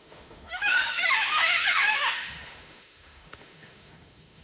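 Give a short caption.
Red howler monkeys calling from the forest canopy.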